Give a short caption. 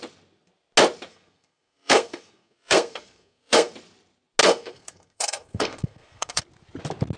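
AR-style semi-automatic rifle shots.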